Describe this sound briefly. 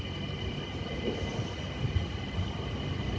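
NS Sprinter New Generation electric multiple unit pulling out of the station. Its electric drive gives several steady high whines and a tone that rises as the train gathers speed, over a low rumble and clatter of the wheels on the track.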